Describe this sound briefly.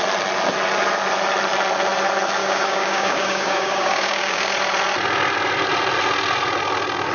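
MD 500 helicopter hovering close overhead: steady rotor and turbine noise with a low hum.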